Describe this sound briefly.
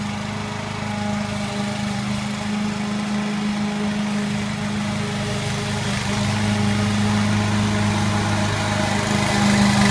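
Greenfield rotary lawn mower's Briggs & Stratton 850 I/C single-cylinder four-stroke engine running at a steady speed while cutting grass.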